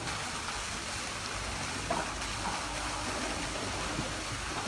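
Steady rush of running and splashing water in an elephant's bathing pool, with a light knock about two seconds in.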